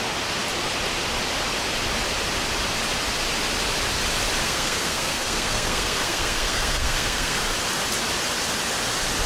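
Steady rushing wind noise with low, gusty surges in the rumble, the strongest about six and a half seconds in.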